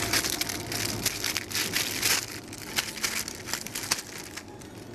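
Thin clear plastic bag crinkling and rustling right against the microphone, dense crackling that thins to a few scattered crackles about halfway through.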